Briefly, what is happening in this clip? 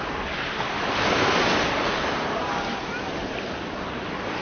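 Small Mediterranean waves breaking and washing up a sandy beach.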